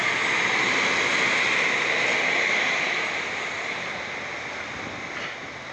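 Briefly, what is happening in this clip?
2006 E-One Typhoon fire engine's diesel engine idling.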